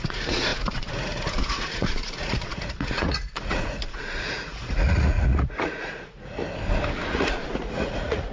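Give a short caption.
Mountain bike rolling over a rough, wet trail, with constant rattles and knocks from the bike and a few heavier low thumps. A wavering buzz comes and goes over the top.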